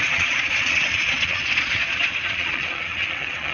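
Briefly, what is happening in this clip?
John Deere 5210 tractor's three-cylinder diesel running steadily under load while pulling a rotavator through dry soil.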